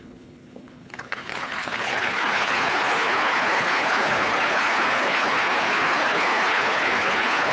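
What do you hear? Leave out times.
Concert-hall audience applauding as the soloist walks on stage.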